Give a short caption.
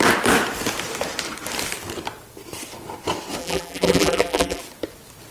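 Brown packing tape being picked at and ripped off a cardboard box, in several short tearing, crinkling bursts with quieter cardboard rustling between.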